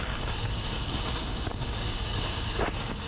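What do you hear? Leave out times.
Wind rushing over the microphone, with the running of a 125 cc single-cylinder Honda motorcycle cruising at highway speed, steady throughout, with a few faint knocks.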